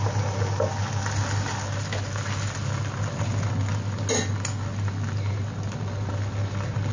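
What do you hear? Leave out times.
Egg-and-vegetable batter sizzling softly in an oiled nonstick frying pan, with a low steady hum underneath.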